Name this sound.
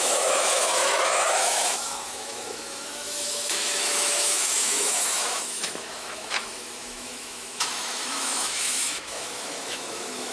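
spray gun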